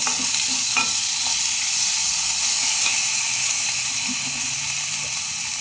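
Onions, curry leaves and green chillies sizzling in hot oil in an aluminium pan as ginger-garlic paste is stirred in with a wooden spatula. A steady high hiss, with a few scrapes and taps of the spatula against the pan, the sharpest about half a second in.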